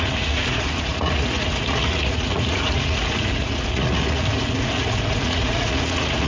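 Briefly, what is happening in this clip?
Red amaranth greens sizzling in a metal frying pan as a wooden spatula stirs them, with a steady frying hiss and a few sharp knocks and scrapes of the spatula on the pan.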